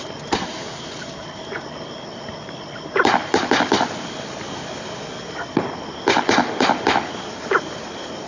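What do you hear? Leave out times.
Kimbolton Leto's Charm 84-shot cake, a quiet display in a box, firing shot after shot.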